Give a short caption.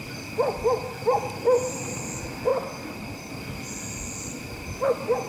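Night-time outdoor chorus.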